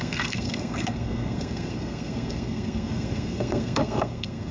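Water splashing and trickling, with a few sharp knocks and clicks, as a hooked fish is brought up over the side. Under it runs a steady low boat-engine hum.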